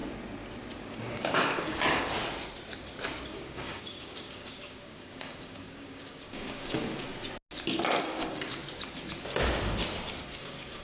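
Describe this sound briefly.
Steel grooming scissors snipping through a Persian cat's long fur: many quick, sharp snips in close succession, with a few louder bumps between them.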